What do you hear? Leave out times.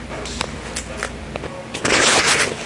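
Fennec fox crunching kibble and mealworms in irregular sharp bites.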